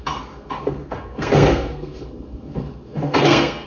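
Parts of a Graco Modes Pramette stroller clunking as they are handled and fitted together: two loud knocks about two seconds apart, with smaller knocks between.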